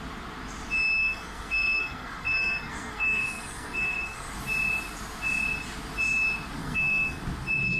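Door-closing warning beeps of a DB X-Wagen S-Bahn coach: a high beep repeated about three times every two seconds, over the train's steady rumble. Near the end the beeping stops and the doors shut with a loud thud.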